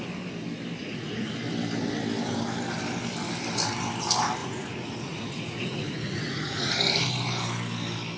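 Steady outdoor background hiss, with two brief sharp sounds about four seconds in and a short higher-pitched sound a little before the end.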